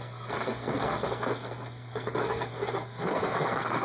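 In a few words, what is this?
handling noise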